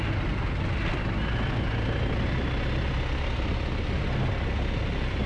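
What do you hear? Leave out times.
BMW R 1250 GS Adventure motorcycle on the move, loud and steady.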